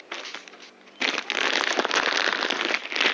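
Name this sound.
plastic bag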